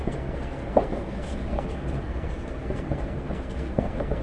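Marker pen writing on a whiteboard: short scratchy strokes with a sharper tap about a second in, over a faint low hum.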